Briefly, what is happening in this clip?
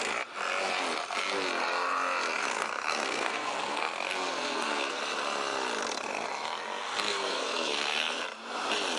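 Garden shredder running and chewing up a long tree branch fed into its hopper. Its pitch keeps sagging and recovering as the wood bites.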